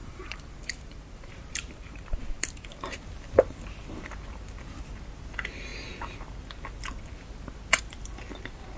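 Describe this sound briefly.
A person chewing durian close to the microphone: a stream of short, wet mouth clicks and smacks.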